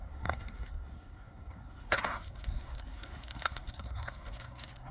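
Metal speedloaders and loaded revolver cartridges clinking and rattling as they are handled, with a short clatter about two seconds in and a sharp click about three and a half seconds in.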